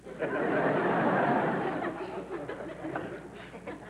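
Audience laughing: the laughter swells about half a second in and dies away over the last couple of seconds.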